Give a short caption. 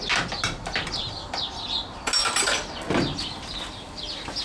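Short metal clicks and taps of a 10 mm spanner turning the carburettor's mounting nut.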